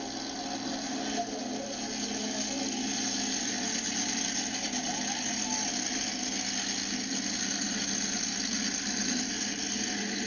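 Jurassic Attack monster truck's engine running hard at high revs as the truck races along a dirt track, a steady, dense mechanical noise that gets a little louder about two and a half seconds in.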